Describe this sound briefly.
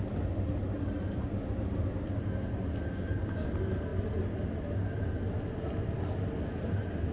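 Steady low rumble of a bakery's gas-fired bread oven running without a break.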